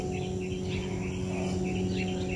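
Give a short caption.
Birds calling: a run of faint chirps.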